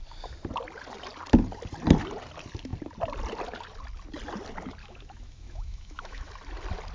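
Kayak paddle strokes: the double-bladed paddle dipping and pulling through the water with splashes and drips, and two louder knocks a little after a second in.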